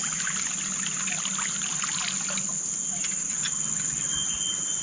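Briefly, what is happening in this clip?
Steady high-pitched drone of insects.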